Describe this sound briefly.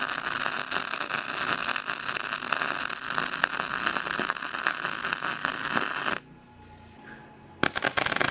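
MIG welder running short-circuit beads with a steady crackle: the first bead on DCEP (electrode positive), at 375 in/min wire feed and 21 volts.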